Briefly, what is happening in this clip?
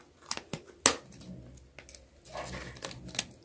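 Scissors snipping and packaging rustling as a bundle of metal spoons is cut free from its card, with the spoons clicking and clinking against each other in a string of short sharp sounds.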